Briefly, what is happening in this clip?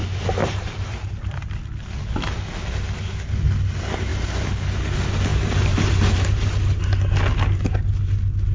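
Kitchen knife cutting and scraping through an opaleye on a wooden cutting board, with a few sharp knocks of the blade or fish against the board. A steady low rumble runs underneath.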